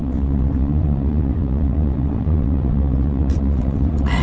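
Steady low rumble of road and engine noise inside a moving vehicle's cabin. Near the end comes a short sip from a drink.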